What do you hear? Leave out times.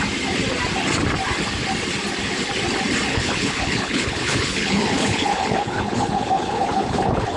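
Railway noise of an express train's coaches rushing past close alongside a moving suburban train: a steady rush of wind and wheels with a rattle of clicks over rail joints and a wavering whine.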